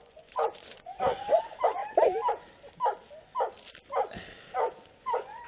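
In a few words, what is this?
dog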